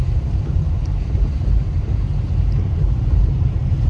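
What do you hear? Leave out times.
Steady low rumble of a car's engine and tyres on a wet road, heard inside the cabin.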